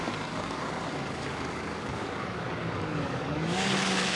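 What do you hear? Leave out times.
Engines of 4x4 SUVs on a dirt off-road course, running and revving, their pitch rising and falling with the throttle as they climb and crawl.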